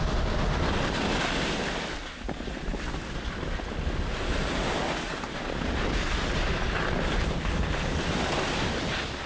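Wind rushing over the camera microphone of a skier moving downhill, mixed with the hiss of skis sliding on packed snow. It swells and eases in slow waves, dipping about one and a half seconds in and building again past the middle.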